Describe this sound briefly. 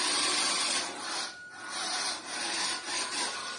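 Toy-grade QD radio-controlled touring car driving and turning on a tiled floor: its small electric motor and tyres on the tile make a rasping noise that swells and fades as it speeds up, slows and turns.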